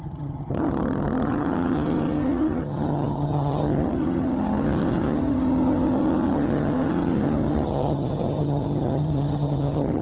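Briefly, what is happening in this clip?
Motocross dirt bike engine heard close up from on the bike, revving up and falling back over and over as the rider accelerates, shifts and backs off round the track.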